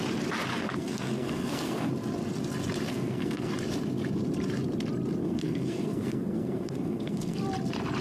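Squelching steps and small splashes in mud and shallow water, with rustling of water-hyacinth leaves as plants are pulled. Scattered short sounds sit over a steady low background rumble.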